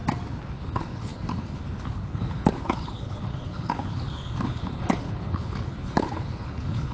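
Tennis rally: sharp pops of the ball striking racket strings and bouncing on the hard court, coming every second or so over a steady low rumble.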